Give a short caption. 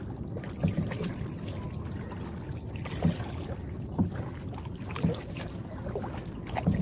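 Kayak paddling on calm water.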